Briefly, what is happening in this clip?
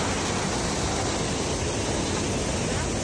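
Waterfall spilling down a rock wall into a pool: a steady, even hiss of falling water that slowly fades.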